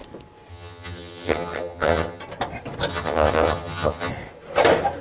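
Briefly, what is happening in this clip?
Hand tools clicking, knocking and rattling against metal in a car's engine bay as a steering shaft is fitted, in scattered bursts with a few louder clunks.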